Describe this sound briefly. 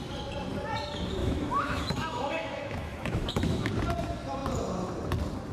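A basketball bouncing as it is dribbled and passed on a wooden gym floor, amid players' voices calling out during play.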